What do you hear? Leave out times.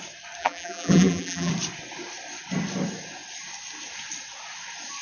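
A kitchen knife scraping the scales off a pearl spot fish on a cutting board.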